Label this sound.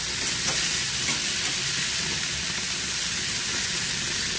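grill sizzle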